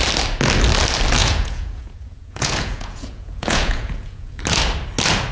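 Dancers' feet stomping and landing on a stage floor: sharp thuds roughly once a second, with a quieter gap about one and a half seconds in.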